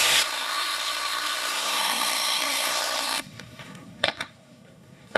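Circular saw finishing a cut through aluminium plate, then running free with a steady whine for about three seconds before stopping abruptly. After it, a few light clicks and taps of metal parts being handled.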